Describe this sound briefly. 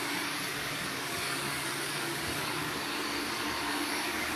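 Shark upright vacuum cleaner running steadily as it is pushed over carpet.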